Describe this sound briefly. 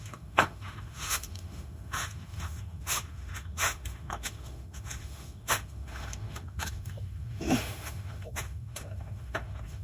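Scattered clicks, knocks and light scrapes of metal engine parts and tools being handled.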